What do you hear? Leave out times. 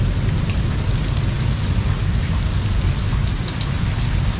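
Heavy rain falling steadily with continuous rolling thunder.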